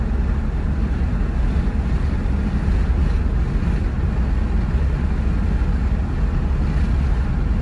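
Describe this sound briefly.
Steady road noise inside a moving car's cabin: a low tyre and engine rumble with rushing air, even throughout.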